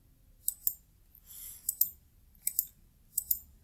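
Computer mouse button clicked four times, about a second apart, each a quick press-and-release double click, advancing the slides of a presentation.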